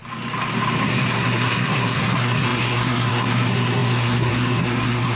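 Cuisinart food processor switched on just after the start, its motor running steadily with a loud, even hum as the blade chops garlic scapes, cheese and lemon juice into pesto.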